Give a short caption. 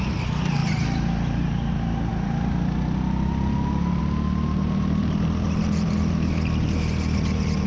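Racing kart engine heard onboard at speed, its pitch dipping and climbing again several times as the kart slows for and powers out of successive corners.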